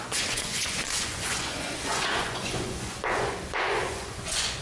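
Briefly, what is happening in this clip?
Several short scrapes and knocks, about six of them, from sheets of paper being handled and chalk striking a blackboard, over a steady low hum in the room.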